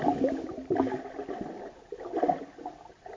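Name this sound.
water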